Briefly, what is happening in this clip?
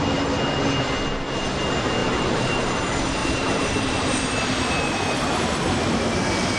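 Jet airliner engines roaring steadily, with high whining tones that slowly fall in pitch as the aircraft moves past.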